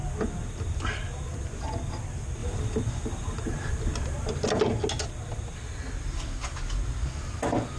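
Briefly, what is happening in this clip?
Small metal clicks and knocks of hand tools and the clevis being worked into the brake pedal and master cylinder pushrod linkage, a few of them sharper.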